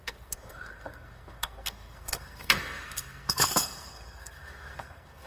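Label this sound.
hand tools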